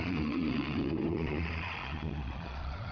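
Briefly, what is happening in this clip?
Pickup truck with a front snowplow blade driving close by on a slushy street.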